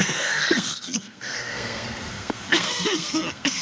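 A person coughing in two fits: a short burst at the start, then a longer run of harsh coughs about three seconds in.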